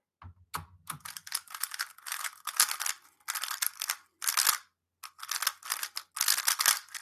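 A 3x3 speedcube being turned at full speed in a timed speedsolve: a fast, continuous clatter of plastic clicks that starts about half a second in.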